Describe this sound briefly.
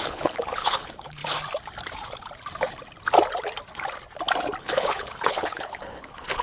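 Water splashing and sloshing in an ice-fishing hole as a small lake trout is pulled up and landed by hand, in irregular splashes and drips.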